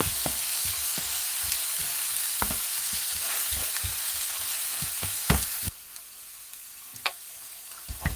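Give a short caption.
Butter and chopped aromatics sizzling in a nonstick frying pan as a wooden spatula stirs and scrapes, with a few sharp knocks. Later, whole prawns are frying in the pan.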